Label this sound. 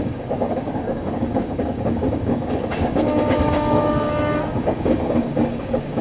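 train horn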